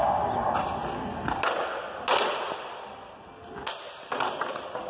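Sparring sabers clashing with round wooden shields and with each other: a handful of sharp knocks, the loudest about two seconds in and ringing briefly, with lighter taps about four seconds in.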